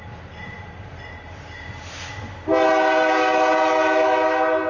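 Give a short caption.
CN diesel locomotive's multi-tone air horn sounding the grade-crossing signal: two long blasts, a short one and a final long one, over the rumble of the approaching freight train.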